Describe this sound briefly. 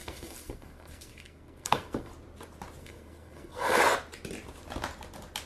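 Cellophane shrink wrap on a sealed trading card box being slit with a small plastic cutter and pulled away: scattered crinkling and rustling.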